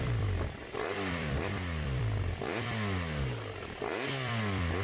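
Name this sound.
motorcycle engine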